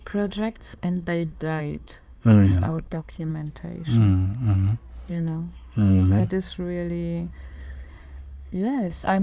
Tusimpe, Binga, Zimbabwe - now Binga can speak to the world...
...part of an interview with Anthony Ncube from the Ministry of Women Affairs in Binga. Zubo Trust invited also its local partners and stakeholders to our workshop. Antony participated actively in the training. We recorded this interview during one of the one-to-one training sessions. I asked Antony about the joint work of the Ministry and Zubo Trust and, based on this, of his experience now during the workshop... he beautifully emphasises on the possibilities of listening to the inside ('monitoring') and speaking to the outside, representing Binga and the Tonga people...
a recording made during the one-to-one training sessions of a workshop on documentation skills convened by Zubo Trust; Zubo Trust is a women’s organization bringing women together for self-empowerment.